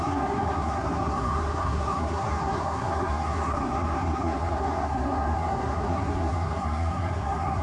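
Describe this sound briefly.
Tractor engine and a towed Green Bull pumpkin seed harvester running steadily, a low drone with a steady whine from the harvester's drive, as its spiked wheel picks up pumpkins and the machine crushes them.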